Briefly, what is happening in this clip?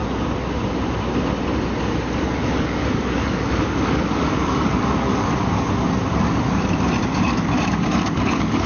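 Twin Allison V-1710 V12 engines of P-38 Lightnings taxiing close by at low power.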